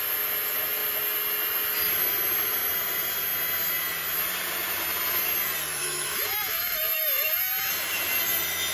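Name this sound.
track saw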